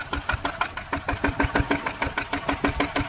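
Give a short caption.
Single-cylinder diesel engine of a two-wheel walking tractor running steadily with a rapid, even thudding beat as it hauls its cage wheels and plough through flooded paddy mud.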